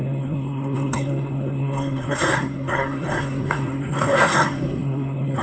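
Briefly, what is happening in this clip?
Metal muffin tin clanking and scraping on a tile floor as a husky noses at the balls in its cups.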